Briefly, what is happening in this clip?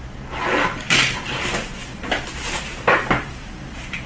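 Trading cards, paper wrappers and a cardboard box being handled on a glass counter.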